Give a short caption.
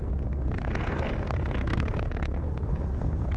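Wind buffeting the microphone during a fast ski descent, a heavy steady rumble.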